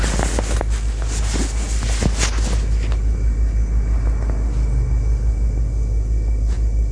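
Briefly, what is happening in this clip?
A steady low rumble.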